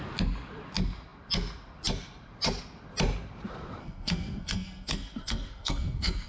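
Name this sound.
drill and hammer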